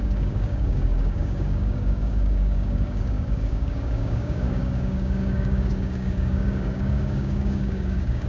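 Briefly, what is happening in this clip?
A car being driven: a steady low rumble of engine and road noise.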